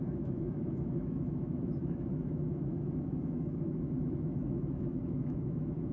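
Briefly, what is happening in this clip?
Steady cabin roar of a Boeing 737-800 in flight, the sound of its CFM56-7B turbofan engines and the airflow heard inside the passenger cabin.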